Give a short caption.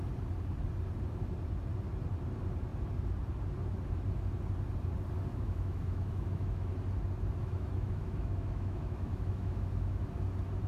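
Steady road and engine noise inside a car's cabin while driving at highway speed, a constant low hum.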